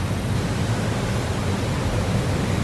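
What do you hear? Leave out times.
Westmatic 3 Brush Rollover truck wash at work.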